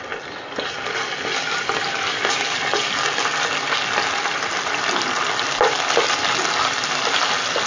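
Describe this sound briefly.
Ginger, garlic, chilli, coriander, mint and curry-leaf paste sizzling and crackling in hot oil with bay leaves in a nonstick pan.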